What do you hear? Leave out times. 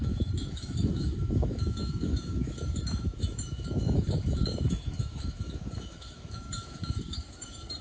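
Cowbells on grazing cattle ringing, a steady tinkling of several bells at different pitches, over a low rumble of wind on the microphone.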